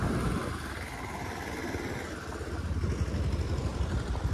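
Motorcycle engine running, dropping back a little about a second in and picking up again about three seconds in.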